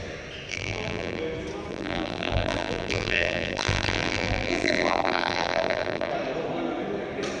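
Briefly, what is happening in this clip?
Badminton doubles rally.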